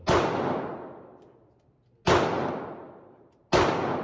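Three pistol shots, the second about two seconds after the first and the third about a second and a half later. Each sharp crack is followed by a long reverberant tail from the enclosed range.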